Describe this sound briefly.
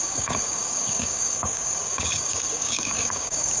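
Steady, high-pitched drone of an insect chorus, with scattered sharp knocks and clicks of handling or wood.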